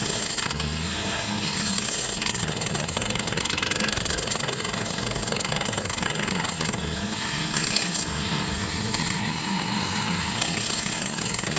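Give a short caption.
A portable generator runs steadily.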